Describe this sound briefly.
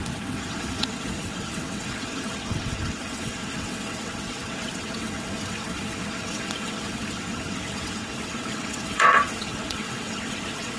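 Chicken and sauce for biryani cooking in a large aluminium pot over an open fire, with a steady low sizzle and simmer.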